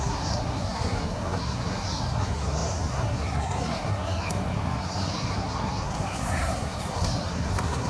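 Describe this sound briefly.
Outdoor ambience.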